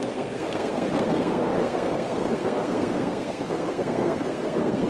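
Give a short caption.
Sea surf breaking steadily in the shallows of a sandy beach, mixed with wind buffeting the microphone.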